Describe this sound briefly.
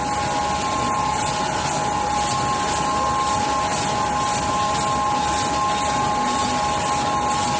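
Full-servo rotary tube screen printing machine running: a steady mechanical hum carrying two high steady tones.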